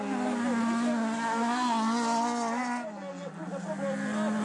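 Several small autocross race cars' engines running hard at high revs on a dirt track, their pitch rising and falling as they race past. The sound drops a little about three seconds in.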